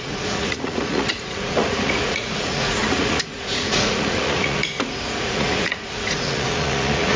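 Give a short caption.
Workshop sounds during transmission work.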